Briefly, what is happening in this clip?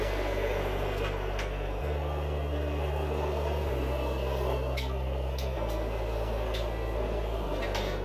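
Stir-frying in a steel wok over a gas burner: steady burner noise and sizzling, with a metal wok ladle scraping and knocking against the pan several times.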